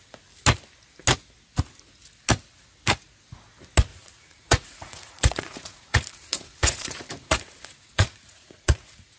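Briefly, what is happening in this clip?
Steady, even chopping.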